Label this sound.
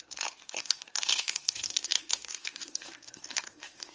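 foil wrapper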